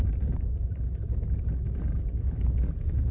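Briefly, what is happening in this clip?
Vehicle driving over a rough gravel road: a steady low rumble of tyres and engine, with scattered small clicks of loose stones.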